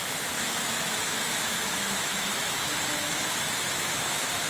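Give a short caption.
A steady, even rushing hiss with no breaks, like heavy rain or running water.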